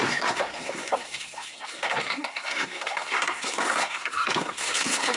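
Chickens clucking, with scattered rustling and clicks.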